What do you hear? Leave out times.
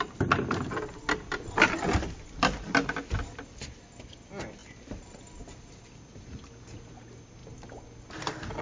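Canoe being paddled in and brought alongside a wooden dock.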